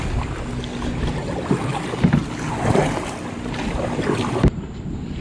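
Kayak paddle strokes splashing in the water, with some wind on the microphone. About four and a half seconds in there is a sharp click, followed by a few knocks.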